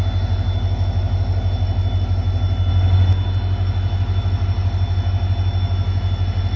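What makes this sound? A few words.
locomotive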